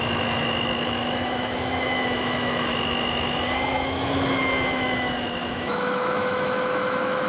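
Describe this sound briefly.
An old electric stand mixer running with its dough hook through bread dough: a steady motor whine over a low hum.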